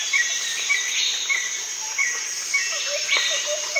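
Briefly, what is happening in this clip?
Jungle ambience: a steady high insect drone under repeated bird calls, short downward-sweeping notes and runs of quick chirps.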